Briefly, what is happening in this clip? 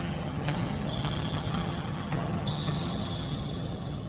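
Basketball game in a large indoor gym: a ball being dribbled on the court floor in repeated bounces.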